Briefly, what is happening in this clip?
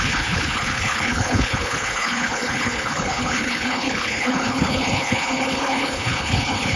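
Electric motor of a toddler's battery-powered ride-on toy motorcycle running with a steady whine over a rough low rumble as it drives along. It sounds weak, which the parent puts down to a battery that wasn't charged enough.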